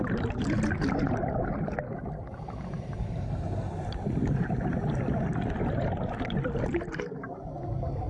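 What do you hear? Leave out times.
Scuba diver breathing through a regulator underwater.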